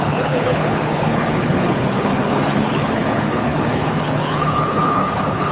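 City street traffic noise, cars running past in a steady wash of road noise. A thin, steady high tone comes in about four seconds in and holds.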